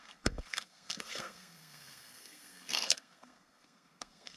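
Scattered clicks and knocks from handling a spinning rod and reel while a hooked perch is reeled in. The loudest is a sharp knock about half a second in, and a brief rustle comes about three seconds in.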